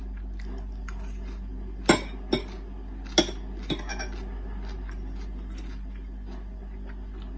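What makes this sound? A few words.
fork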